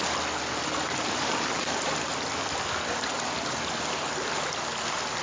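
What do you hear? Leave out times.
Shallow creek water running and trickling steadily over a riffle.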